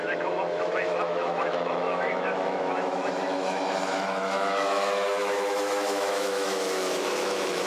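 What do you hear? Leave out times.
Solo racing motorcycles revving hard on a sand track, the engines' pitch rising and falling as the bikes accelerate and pass.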